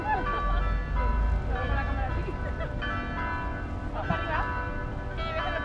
Brussels, Place du Petit Sablon.
The bells, Spanish tourists.
City of Brussels, Belgium, May 2011